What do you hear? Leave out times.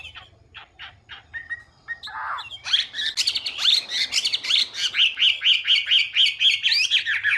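Chinese hwamei singing a fast run of varied notes that rise and fall in pitch.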